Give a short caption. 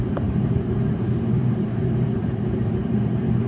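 Steady low hum of a motor or appliance running.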